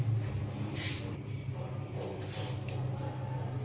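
Mustard seeds sizzling in hot sesame oil in an aluminium kadai, heard as short spells of hiss over a low steady hum.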